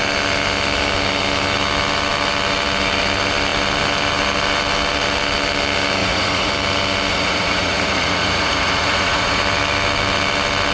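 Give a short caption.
Paramotor engine and propeller running at a steady throttle in flight, an even drone with a constant hiss over it.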